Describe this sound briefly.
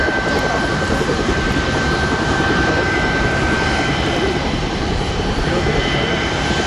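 Turbofan engines of an Air Force C-20 (Gulfstream III) business jet running as it taxis: a steady rush of jet noise with a high thin whine that comes and goes in strength. Faint voices sound now and then.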